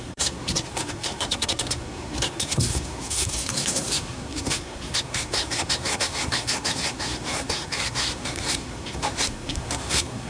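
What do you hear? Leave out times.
Marker tip rubbing and scratching across paper in quick, repeated short strokes as an area is coloured in.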